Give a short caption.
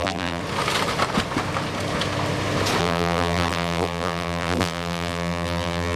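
Case tracked excavator's diesel engine running under load as its bucket tears into a building, with cracking, splintering wood and crashing debris.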